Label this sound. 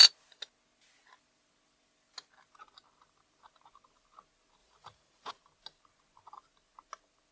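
glass lens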